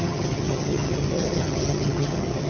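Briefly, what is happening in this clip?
Inside an R142A subway car running at speed on elevated track: a steady rumble with irregular clacks of the wheels over the rail joints.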